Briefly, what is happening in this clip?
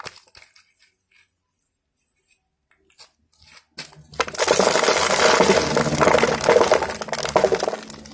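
Homemade cardboard toy truck pulled by a strap over gravel.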